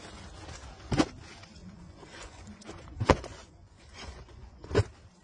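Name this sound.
glass jars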